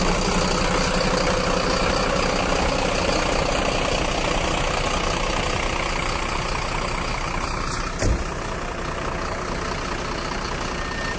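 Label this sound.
fire truck engine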